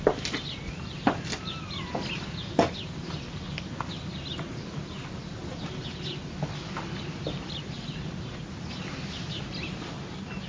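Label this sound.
birds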